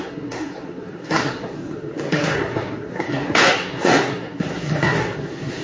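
Steel panels of a Kobalt cabinet knocking and scraping as they are handled and fitted together: a few sharp clanks, the loudest about three and a half seconds in, with sliding scrapes between.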